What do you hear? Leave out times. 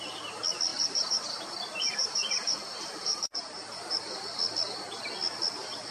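An insect chirping steadily in the forest.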